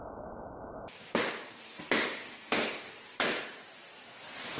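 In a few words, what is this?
balloon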